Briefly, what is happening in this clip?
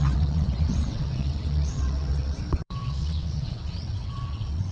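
Outdoor ambience of small birds chirping again and again over a steady low rumble.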